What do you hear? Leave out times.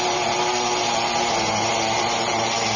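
Small glow-fuel nitro engine of a Kyosho RC truggy idling steadily with a high buzzing drone, during engine tuning.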